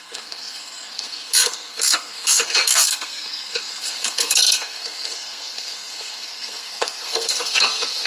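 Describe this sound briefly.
Hand ratchet wrench clicking as it turns a rear brake caliper bolt.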